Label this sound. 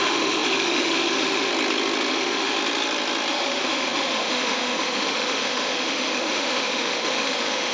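chainsaw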